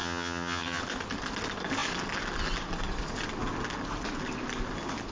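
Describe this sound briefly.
Tram standing at a platform with a steady low hum.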